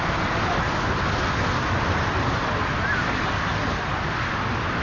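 Steady rushing jet noise from a taxiing Boeing 757's engines, even and unchanging.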